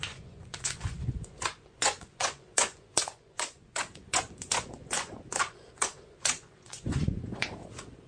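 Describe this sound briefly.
Sharp clicking pops from fingers poking and pressing a large batch of thick, glossy slime as air pockets in it burst.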